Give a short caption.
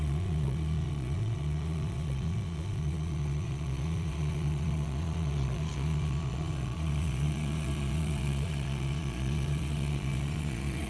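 Small outboard motor running steadily at cruising speed, its note holding one even pitch.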